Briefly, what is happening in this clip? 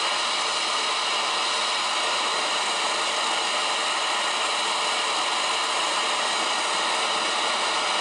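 Gas torch flame hissing steadily as it melts silver in a ceramic melting dish.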